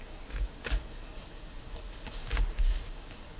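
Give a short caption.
Glossy trading cards being flipped through and shuffled by hand, clicking and snapping against each other in irregular light clicks.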